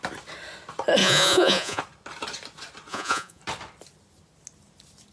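A person coughing once, about half a second in, with a few faint taps and rustles around it.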